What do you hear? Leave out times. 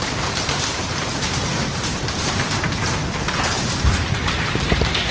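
Hail falling on paved ground: a steady, dense patter of small hard impacts that keeps up without a break.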